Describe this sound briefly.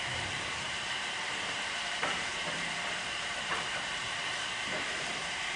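Steam hissing steadily from a standing LBSCR Billinton 0-6-2T radial tank steam locomotive.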